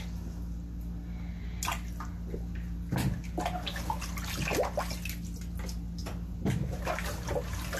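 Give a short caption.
Hands washing beets in a sink full of water: irregular swishing and splashing, with sharper knocks.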